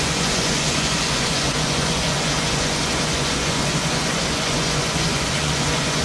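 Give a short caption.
Electric fan running steadily with a low hum and even rushing air.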